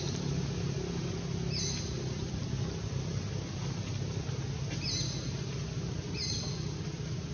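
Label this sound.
bird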